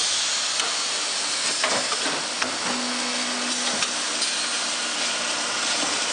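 Pneumatic steel tube cutting machine running: a steady hiss with several sharp clicks and knocks as it works. A short steady hum sounds for about a second, about two and a half seconds in.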